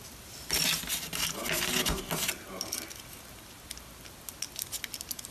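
An X-Acto knife is handled on corrugated cardboard: a cluster of rustles and clicks comes about half a second in. Scattered faint ticks follow later as hands twist the knurled collet on the metal handle.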